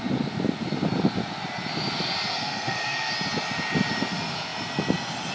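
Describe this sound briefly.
Jet airliner engines running.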